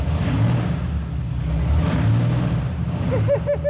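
DeLorean DMC-12's PRV V6 engine running with no muffler, straight-piped and very loud, just after its first start following reassembly. It idles a little shaky, the level swelling and easing every second or so.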